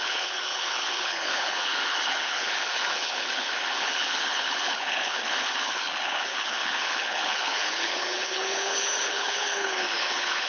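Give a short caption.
Power sanding a spinning mimosa bowl on a lathe: a handheld rotary sander's disc rubbing against the turning wood, its motor pitch wavering as the pressure changes.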